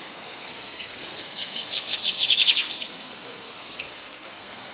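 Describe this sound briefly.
Small birds chirping outdoors, scattered high calls broken by several fast trills, over a steady outdoor hiss.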